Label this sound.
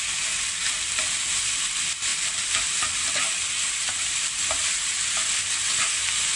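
frying food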